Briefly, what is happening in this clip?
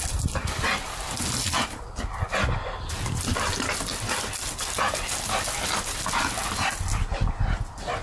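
Garden hose spray hissing and splashing over a Rottweiler puppy as it snaps and bites at the water jet, with the puppy's panting and many short sharp splashes.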